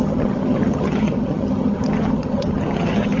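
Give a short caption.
Wind rushing over the microphone of a camera carried on a racing bicycle at speed, with tyre and road noise and a steady low hum.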